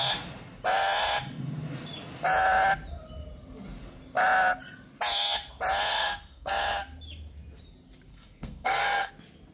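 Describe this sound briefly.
Black-capped lory screeching.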